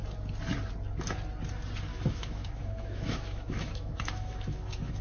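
Silicone spatula folding diced apples into thick cake batter in a glass bowl: irregular wet squelches and light knocks of the spatula against the glass.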